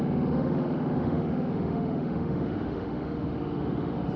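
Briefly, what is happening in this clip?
Harley-Davidson Road King Special's V-twin engine running steadily at cruising speed, heard over wind and tyre noise.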